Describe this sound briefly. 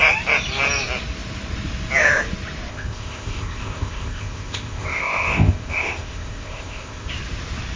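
Birds in an aviary calling.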